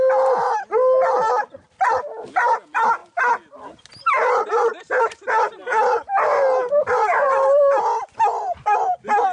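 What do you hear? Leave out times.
Hunting dogs baying at a collared peccary holed up in a burrow: a rapid run of short barks mixed with drawn-out, howling bays, loud and continuous.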